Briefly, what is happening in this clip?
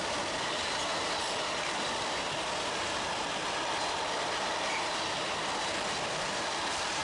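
Container wagons of a freight train rolling past at speed: a loud, steady clatter and rumble of wheels on rail.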